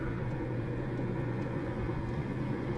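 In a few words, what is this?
air conditioner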